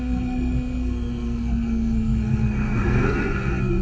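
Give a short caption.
CaMaster CNC router spindle and its dust collection running over a wood workpiece, with a steady low rumble underneath.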